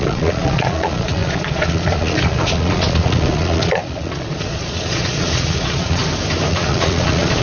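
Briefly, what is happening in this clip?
Sliced onions and ground spices sizzling in hot oil in an aluminium pot, with a silicone spatula scraping and stirring against the pot.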